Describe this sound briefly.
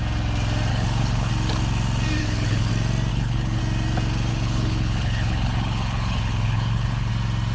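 Scag zero-turn mower's engine running steadily.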